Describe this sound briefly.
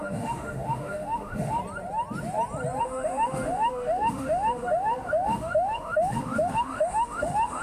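A vehicle siren wailing in a fast yelp.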